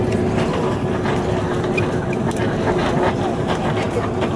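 Cabin noise of an Airbus A330 rolling down the runway after touchdown: a steady rumble with a held hum and light rattling clicks.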